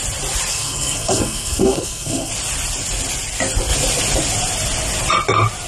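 Sponge gourd, baby corn and minced chicken stir-frying in a pan: a steady light sizzle, with the spatula scraping through the food now and then. Near the end the spatula knocks sharply against the pan twice in quick succession.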